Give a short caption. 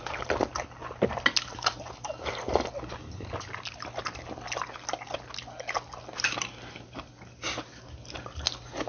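Close-miked eating at a table: chewing and biting on food, with many scattered light clicks of chopsticks and spoon against dishes.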